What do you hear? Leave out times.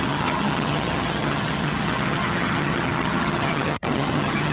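Trams running on street track.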